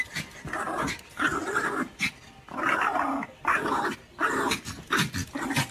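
A small fluffy puppy growling at a clothes iron pushed towards it, in a series of short rough bursts.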